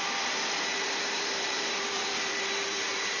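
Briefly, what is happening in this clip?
Hoover SteamVac Widepath carpet cleaner running steadily, its motor giving a constant loud rush of air with a steady whine.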